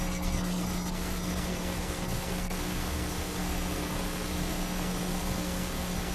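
Steady hiss with a low electrical hum, with no live sound from the scene: the noise floor of a soundtrack-less film transfer.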